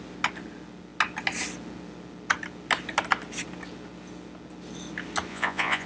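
Typing on a computer keyboard: faint key clicks coming singly and in short quick runs, with pauses between.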